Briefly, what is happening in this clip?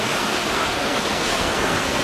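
Steady rush of surf and wind at a rough inlet, with boats' outboard motors running beneath it.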